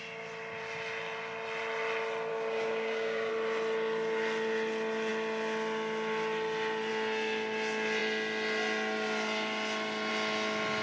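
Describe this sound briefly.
Small propeller engine of an ultralight tug aircraft droning at a steady pitch as it climbs out towing a hang glider.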